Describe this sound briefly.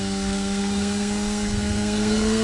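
BMW S1000R inline-four engine pulling under throttle.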